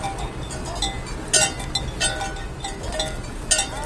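Bells on a herd of goats clinking irregularly as the animals walk over rocky ground, about half a dozen ringing strikes, with a short goat call near the end.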